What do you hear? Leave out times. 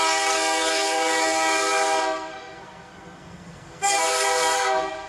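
Canadian National freight locomotive's multi-chime air horn sounding eight blasts, long and short, in the repeated grade-crossing pattern as the train approaches. Under the last blasts a low rumble of the locomotive passing close.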